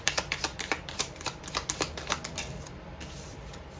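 A tarot deck being shuffled by hand: a quick, irregular run of sharp card clicks for about two and a half seconds, easing into softer card handling near the end.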